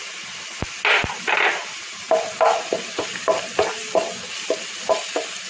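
Spatula stirring chopped shallots and ginger-garlic paste in a nonstick pan, knocking and scraping against the pan about a dozen times, starting about half a second in.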